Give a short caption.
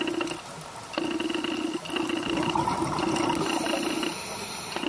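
Scuba regulator breathing underwater.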